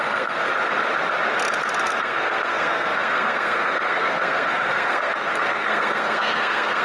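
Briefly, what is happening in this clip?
Steady crackling running noise of model trains on a busy layout. After a sudden cut this gives way to a model level crossing's two-tone warbling alarm, repeating evenly while the crossing lights flash.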